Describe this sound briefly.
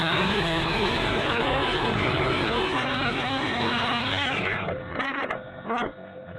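Radio-controlled model airplane's motor heard from a camera on board, running at a steady pitch under heavy rushing air noise.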